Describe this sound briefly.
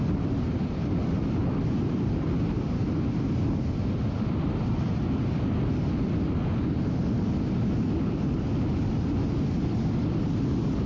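Loud, steady rush of wind over the microphone of a camera on a moving motorcycle, with no change for the whole stretch.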